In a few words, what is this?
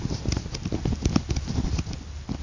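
footsteps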